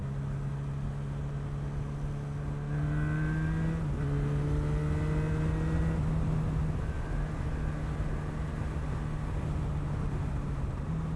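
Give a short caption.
Motorcycle engine running on the move over wind noise. Its note holds steady for long stretches.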